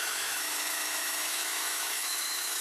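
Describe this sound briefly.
Cordless reciprocating saw (Sawzall-type) with a short metal-cutting blade sawing into a steel foundation bolt, scoring it rather than cutting it through.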